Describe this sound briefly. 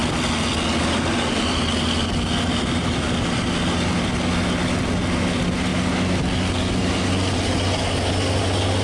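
Intercity bus's diesel engine running steadily under load on an uphill climb, heard from close behind: a low, even drone with a faint higher whine.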